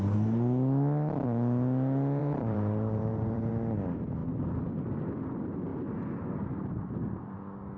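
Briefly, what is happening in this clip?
Audi A4 B9 Allroad with a Revo Stage 2 tune, catless downpipe and Vibrant resonator-and-muffler exhaust accelerating hard past.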